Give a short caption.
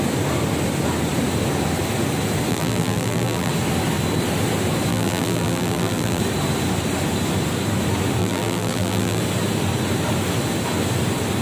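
A 78-inch super jumbo textile dyeing jigger running, cloth winding between its rollers through the dye bath: a loud, steady mechanical din with a faint steady high whine.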